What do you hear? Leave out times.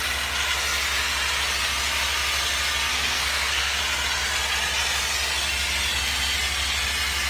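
Pressure washer spraying through a ball-valve wand to rinse cleaning solution off house windows: a steady hiss of water spray over a continuous low engine hum.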